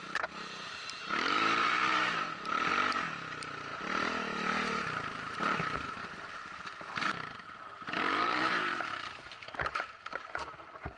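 BSE J1 enduro dirt bike engine revving up and falling back in repeated bursts of throttle while riding. Near the end comes a string of sharp clattering knocks.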